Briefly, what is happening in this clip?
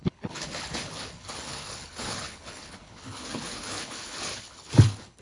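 Rustling of suit cloth being handled.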